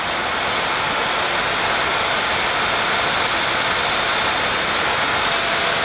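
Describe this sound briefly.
Steady rushing air noise in a Boeing 787-9 flight deck during the climb after takeoff: airflow around the cockpit and the ventilation.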